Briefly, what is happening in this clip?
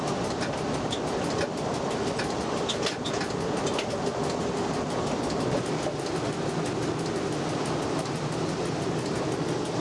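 Cab of an SNCF Z 5300 electric multiple unit running at speed: a steady rumble of wheels on rail under a low electric hum.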